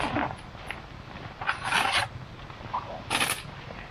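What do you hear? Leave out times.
Large Manaraga Viking 120 nylon backpack being handled and opened.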